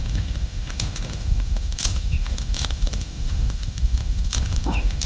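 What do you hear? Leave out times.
Small fire of dry twigs crackling, with scattered sharp snaps at irregular intervals.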